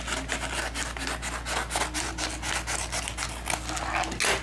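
Mailing package being worked open by hand: scratchy rubbing and crackling of paper and tape, with one louder sharp rip near the end.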